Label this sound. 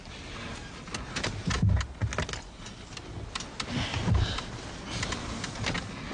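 rattling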